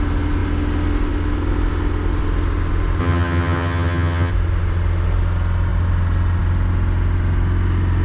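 1962 Mercedes L319D van's diesel engine running steadily on the road, a constant low drone with road noise and no change in pace.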